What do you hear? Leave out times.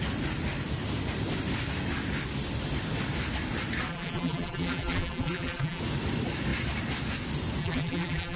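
Loaded freight train of open coal wagons rolling past close by.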